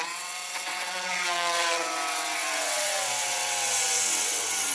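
Handheld rotary tool drilling a pilot hole in a plastic drum shell, its motor whine sinking steadily in pitch as it bogs down under load: the speed is set too low for the job.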